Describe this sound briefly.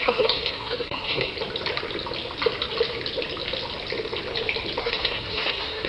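English budgie warbling: an unbroken, scratchy chatter full of tiny clicks, with a few squeaky slides in pitch scattered through it.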